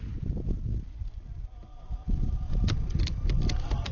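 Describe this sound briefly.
Handling noise from an air rifle held on aim.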